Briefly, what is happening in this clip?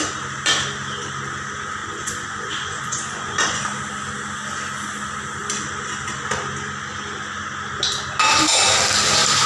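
Fish-roe fritters frying in a wok of hot oil: a few sharp clinks of a metal spatula against the wok over a low sizzle.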